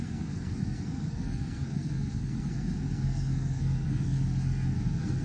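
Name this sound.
city ambience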